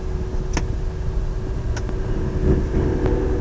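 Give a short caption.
A boat's engine running steadily with a low rumble and hum, and a few sharp clicks or knocks on deck.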